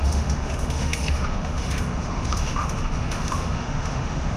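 Water trickling and dripping, with many small irregular drips, as liquid is poured off settled chestnut starch. A steady low hum runs underneath.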